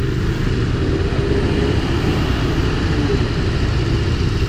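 KTM 390 Duke's single-cylinder engine running steadily in neutral as the bike coasts to a stop, with road and wind noise.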